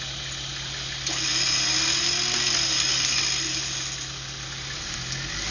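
Nissan Patrol 4x4's engine idling steadily while its bull-bar-mounted electric winch hauls the vehicle up over rocks, the winch motor whining under load. Near the end the engine note changes and rises.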